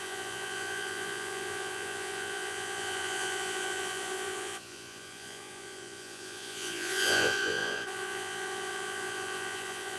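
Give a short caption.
Inductrix-based micro quadcopter flying, its tiny brushed motors and propellers giving a steady high-pitched whine.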